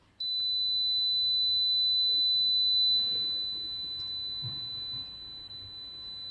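LOMVUM LW10 wall detector's buzzer giving a continuous high-pitched beep. The tone cuts out for a moment just after the start and then holds steady. The scanner is acting up, signalling a detection that makes no sense.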